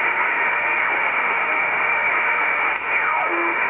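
Icom communications receiver's loudspeaker putting out steady shortwave band hiss in upper-sideband mode while being tuned across the 10 MHz band. About three seconds in, a carrier whistle slides down in pitch and settles into a low steady tone as the dial passes a signal.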